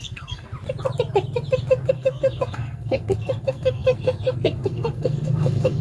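Chickens clucking: a fast, even run of short low clucks, about six a second, starting about half a second in, over a steady low hum.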